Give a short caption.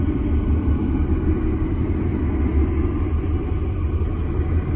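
Steady, deep ambient noise from a sleep-aid noise track, heavy in the bass with a softer hiss above it and faint steady high tones, unchanging throughout.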